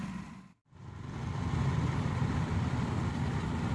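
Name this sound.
combine harvester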